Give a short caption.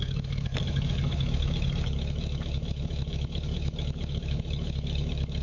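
1979 Ford Bronco's V8 heard at its dual exhaust tailpipes, idling.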